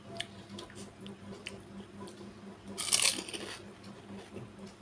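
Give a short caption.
Close-miked eating of pani puri: small wet mouth clicks and handling sounds.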